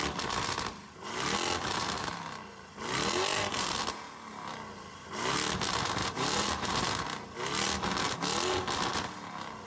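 Lamborghini Urus's twin-turbo V8 revved hard about five times in quick succession, each rev climbing and dropping back, through an exhaust taken for a custom one.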